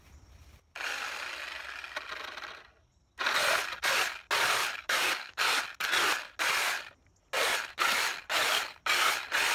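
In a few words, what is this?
reciprocating saw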